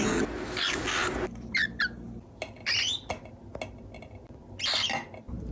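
A pet cockatiel giving a handful of short, separate calls and chirps, two of them in quick succession.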